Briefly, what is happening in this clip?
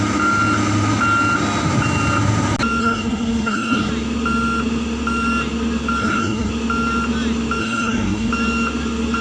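Reversing alarm beeping in a steady repeating pattern over a running diesel engine.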